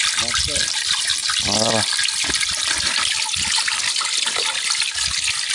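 Water trickling and splashing steadily as it spills from a stone fountain trough over a stone lip into the channel below. A short bit of voice is heard about one and a half seconds in.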